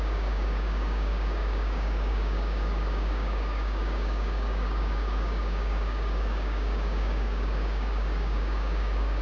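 Steady background noise: an even hiss over a constant low hum, with a faint steady high whine and no distinct events.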